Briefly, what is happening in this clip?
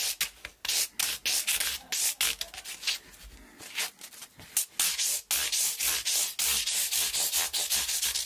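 Sanding sponge rubbed rapidly back and forth along the edge of a guitar fretboard, smoothing the newly installed fret ends.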